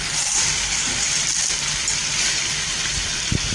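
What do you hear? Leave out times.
Sauced vegetables sizzling steadily in a pan over a gas flame.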